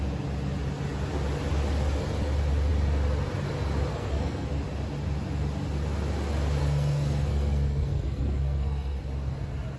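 JR Central HC85 hybrid diesel multiple unit pulling out and passing close by. Its diesel generator engines make a steady low drone, with a mechanical rumble over it, which fades near the end as the last car goes by.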